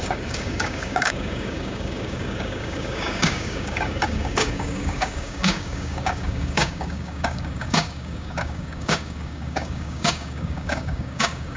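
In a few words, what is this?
engine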